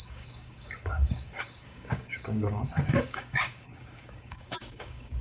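A cricket chirping steadily, about three short high chirps a second, with soft knocks and rustles of tomatoes being packed into a plastic barrel and one sharper click a little past the middle.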